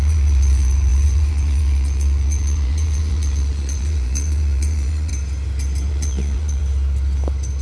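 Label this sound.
train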